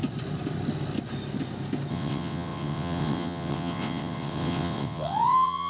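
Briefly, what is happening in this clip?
Motorcycle engine running steadily under way, with many short clicks and rattles.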